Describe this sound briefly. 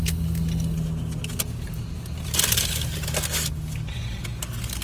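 A paper food wrapper crinkling and tearing as it is unwrapped by hand.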